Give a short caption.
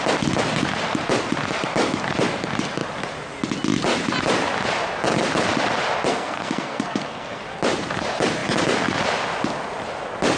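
Fireworks display: volleys of aerial bursts, many sharp bangs in quick succession over a constant crackle.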